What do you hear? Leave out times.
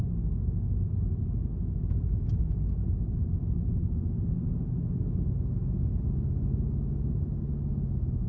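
Car driving along.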